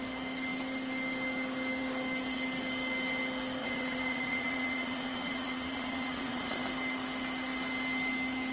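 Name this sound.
blower vacuum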